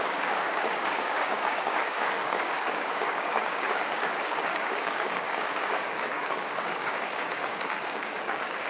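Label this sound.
audience applause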